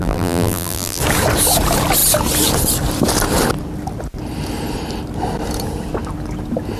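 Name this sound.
water splashing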